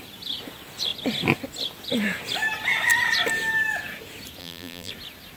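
A rooster crows once, a held call about halfway through, after a few short low calls; faint small-bird chirps throughout.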